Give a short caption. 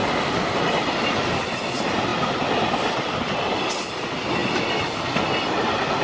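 Long JR Freight container train hauled by an EF210 electric locomotive passing close by.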